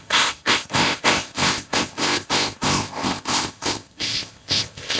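Rapid, evenly spaced rasping strokes, about four a second, each one short and harsh.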